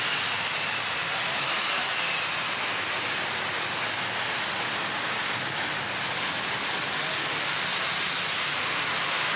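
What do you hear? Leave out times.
Steady noise of busy city road traffic, cars running along a multi-lane street.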